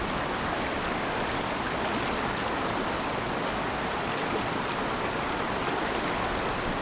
安農溪, 三星鄉大隱村 - Under the bridge
Streams and swallows, Stream after Typhoon, Traffic Sound, Under the bridge
Zoom H6 MS+ Rode NT4